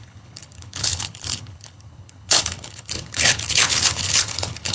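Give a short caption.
Plastic wrapping and trading-card pack wrappers being torn open and crinkled in irregular short rips.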